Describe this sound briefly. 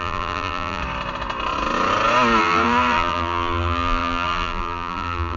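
Off-road vehicle engine running under load, its pitch rising and falling again and again with the throttle.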